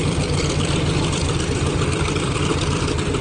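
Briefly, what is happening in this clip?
Douglas A-1 Skyraider's Wright R-3350 eighteen-cylinder radial engine idling on the ground, a steady low rumble of rapid firing pulses.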